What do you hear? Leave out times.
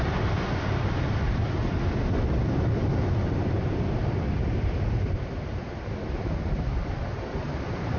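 Heavy typhoon-driven surf breaking on a rocky shore: a continuous loud rush of water that swells and eases as each set of waves comes in, with a deep low rumble underneath.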